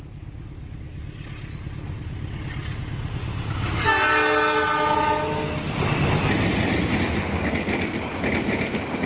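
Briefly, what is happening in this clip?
Lodaya passenger train passing at speed behind its diesel locomotive: a low engine rumble builds as it approaches.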